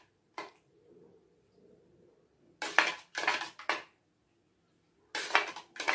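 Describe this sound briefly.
A metal spoon scraping and knocking against a perforated stainless steel conical strainer as it presses wet beetroot pulp through the holes.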